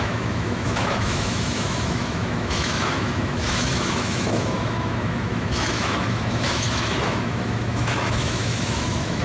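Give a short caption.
LEONHARDT AG2 filling machine running as it doses strawberry compote into plastic cups: a steady low mechanical hum.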